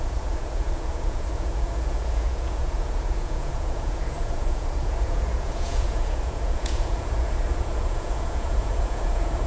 Poznan, Naramowice distruct, Rubiez, viaduct - tunel in the viaduct
pedestrian tunel in the viaduct over Rubiez street. Only freight trains use the viaduct. They normally travel slow due to their weight. The recording was made inside the tunel so the passing train sound is muffled. You can hear it's horn even after almost a minute after it passed the viaduct. (roland r-07)